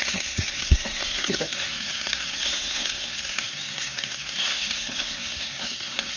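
Semolina-coated fish pieces shallow-frying in oil on a tava: a steady sizzle, with a few sharp clicks of metal tongs against the pan in the first second as the pieces are turned over.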